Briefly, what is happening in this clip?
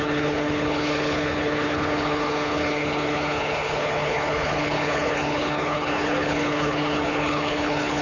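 Philips SmartPro Active robot vacuum cleaner running with its suction fan on the raised power setting: a steady whirr with a hum, slightly louder than its normal setting.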